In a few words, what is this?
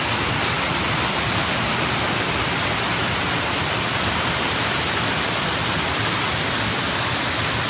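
waterfall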